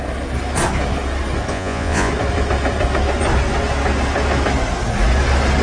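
Heavy diesel earthmoving machinery running with a steady low rumble, with two sharp knocks about one and two seconds in; the engine gets louder about five seconds in.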